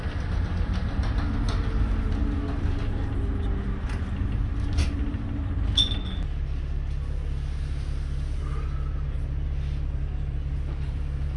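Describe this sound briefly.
A London bus engine running, heard from inside the bus.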